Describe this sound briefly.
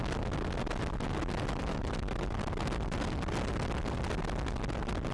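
Loud, steady wind rush buffeting a helmet-mounted microphone on a motorcycle at road speed, with engine and road noise blended into it.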